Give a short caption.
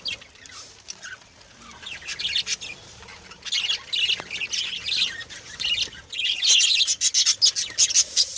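Budgerigars chirping and chattering in bursts of rapid, high-pitched chirps, with short pauses between the bursts.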